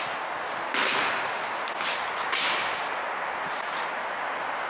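Flattened cardboard boxes being dropped into a collapsible fabric wagon, making two sharp slaps about a second and a half apart, over a steady hiss in a concrete parking garage.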